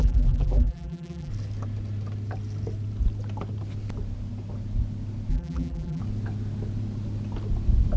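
Steady low hum of an electric bow-mounted trolling motor holding a bass boat in place, with scattered light taps and knocks and a brief low rumble near the end.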